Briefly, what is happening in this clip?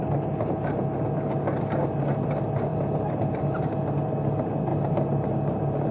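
Hitachi 110MF tracked excavator's diesel engine running while the machine is operated, a steady drone with a higher whine over it that shifts in pitch.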